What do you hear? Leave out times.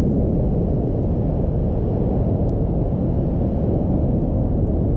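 Car driving on a snowy road: a loud, steady low rumble of tyre and engine noise.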